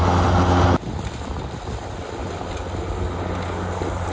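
Mowrator S1 remote-controlled lawn mower running, a steady hum close up that cuts off suddenly about a second in. After that its running sound is quieter and more distant.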